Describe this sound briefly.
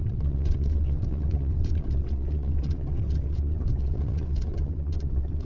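Car driving slowly over a rough gravel and stone road, heard from inside the cabin: a steady low rumble of engine and tyres, broken by frequent small clicks and knocks.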